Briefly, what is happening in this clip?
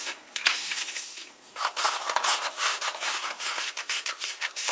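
A large paper plan sheet rustling and rubbing as it is unfolded, handled and laid over a sheet of 5 mm Depron foam, in irregular bursts with short pauses.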